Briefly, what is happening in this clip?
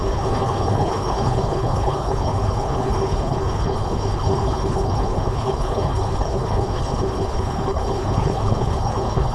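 Inside the cab of a BDZ class 45 electric locomotive running at line speed: a steady, even rumble of the running gear on the track, with a constant hum and a faint high whine over it.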